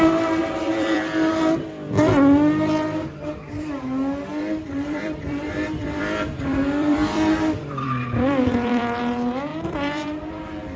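A car engine at high revs during a spinning burnout: its pitch holds, then dips and climbs back several times as the driver works the throttle. The rear tyres screech as they spin.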